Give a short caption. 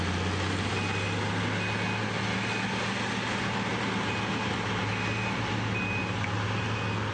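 LiuGong bulldozer's diesel engine running under load, its note dropping and recovering a few times as it pushes soil, with a dump truck's reversing alarm beeping steadily over it.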